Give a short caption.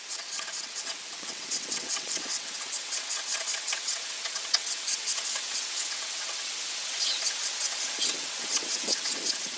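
Socket ratchet clicking in quick runs as the clutch spring bolts of a Honda CM125T clutch are tightened by hand.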